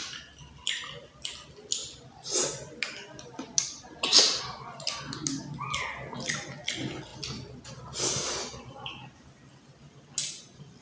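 Close-up eating sounds of snails cooked in coconut milk: small clicks of the snail shells being handled and picked, wet sucking and chewing, with a few louder wet sucks.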